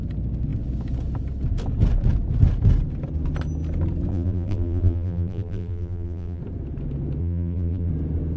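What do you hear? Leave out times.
Volkswagen Polo 6N2 driving, heard from inside the cabin: a steady low engine and road drone whose engine note rises and falls in pitch with speed.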